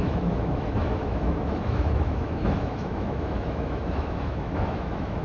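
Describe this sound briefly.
Sakamoto Cable funicular car running down its track through a tunnel, heard from inside the cabin: a steady low rumble of the wheels on the rails, with a couple of faint clicks.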